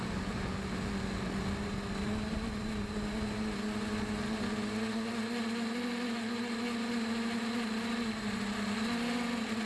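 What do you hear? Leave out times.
Quadcopter motors and propellers buzzing in flight, heard from the camera mounted on the craft: a steady hum whose pitch wavers slightly with throttle.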